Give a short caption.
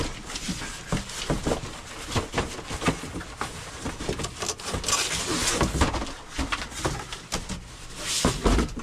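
Cardboard boxes being handled: an inner box lifted and slid out of a larger shipping box, with cardboard scraping, flaps rustling and irregular knocks.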